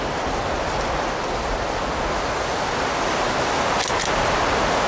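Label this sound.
footsteps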